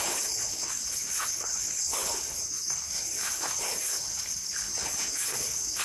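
A steady, high-pitched chorus of insects, with a few irregular footsteps on the ground.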